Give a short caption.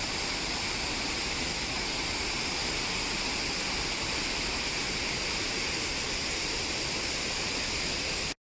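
A large waterfall in flood, with muddy water pouring over a wide rock ledge.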